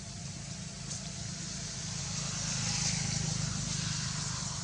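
Low rumble of a passing motor vehicle, growing louder to a peak about three and a half seconds in and then easing off.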